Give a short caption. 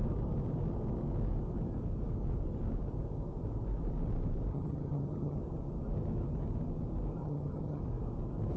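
Steady low rumble of a car driving at highway speed, heard from inside the cabin: tyre and engine noise.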